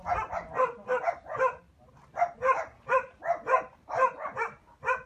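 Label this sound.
dog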